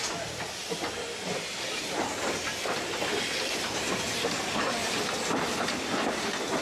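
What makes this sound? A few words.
steam locomotive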